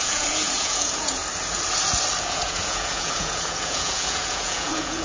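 Paneer gravy sizzling in its oil in a pan, a steady hiss: the masala is cooked to the point where the oil has begun to separate.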